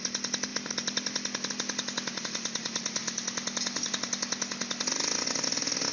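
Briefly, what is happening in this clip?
Paramotor's two-stroke engine idling with a rapid, even putter.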